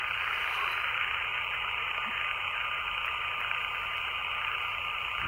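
Steady background hiss with a faint constant high whine, and a soft low bump near the end.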